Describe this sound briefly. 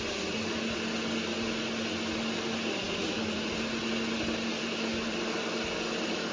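Countertop electric blender running steadily, blending avocado shake: a loud, even whir with a constant hum that holds the same pitch throughout.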